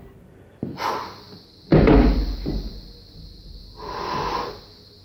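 Camera handling: a click and rustle, then a sharp thump as the camera is set down. About two seconds later comes a short breathy rush.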